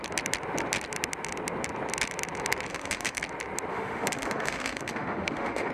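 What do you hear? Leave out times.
Road bicycle ridden at racing speed: wind rushing over the microphone, with frequent small rattles and clicks from the bike and the road surface.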